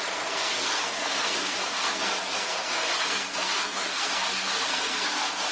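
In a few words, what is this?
garden hose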